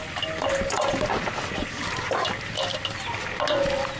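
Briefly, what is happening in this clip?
Shredded green papaya salad being tossed and mixed in a large stainless steel bowl: wet rustling of the shreds, with a spoon knocking and scraping against the bowl several times, some knocks leaving a brief metallic ring.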